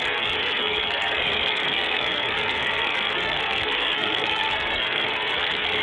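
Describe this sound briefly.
CNC router spindle running at a steady speed while milling slots into a metal waveguide: a loud, even whine and cutting noise with no change in pitch.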